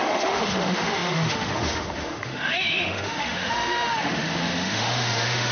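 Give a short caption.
Off-road 4x4 engines revving up and down as the vehicles crawl over rocky, dirt trial obstacles.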